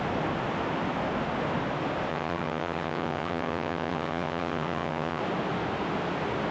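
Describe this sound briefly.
Steady rush of fast-flowing water from a river cascading through a narrow gorge, loud and unchanging.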